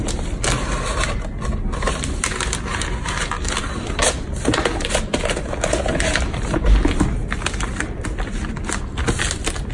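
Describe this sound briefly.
Crinkling and rustling of an Adaptaroll plastic film book cover as it is folded and fitted around a hardback by hand, with irregular clicks and taps from the sheet and the book's boards being handled.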